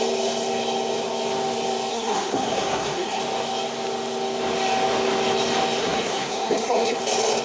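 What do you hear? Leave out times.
Steady mechanical drone of a gut ship's crane machinery running as its lattice boom is lowered.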